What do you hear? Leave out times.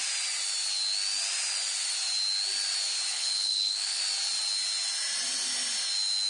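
Belt grinder running, its abrasive belt grinding the bevels of a battered axe head: a steady, loud high hiss with a whine that wavers up and down in pitch now and then.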